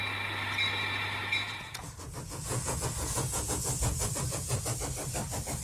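Sound from an N scale Broadway Limited EMD E9 model locomotive's onboard speaker. First a steady diesel hum with a click about every three-quarters of a second, then, about one and a half seconds in, a sudden switch to a faster, rhythmic rumble.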